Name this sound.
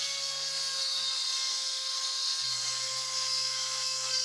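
rotary tool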